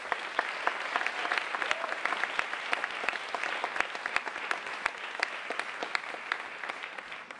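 Audience applauding: many hands clapping in a dense, even patter that starts at once and fades out near the end.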